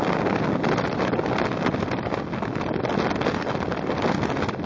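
Steady rush of wind over the microphone mixed with the road noise of a vehicle driving along.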